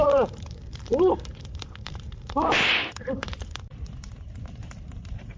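Burning stick effigy crackling with many small sharp pops, over which a man gives short cries, the loudest a yell about three seconds in.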